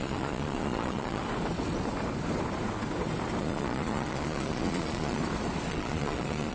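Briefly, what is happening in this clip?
Steady road noise from riding through city traffic in a small open vehicle: its engine running, with tyre and wind noise and passing traffic.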